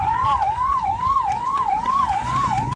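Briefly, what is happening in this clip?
Emergency vehicle siren.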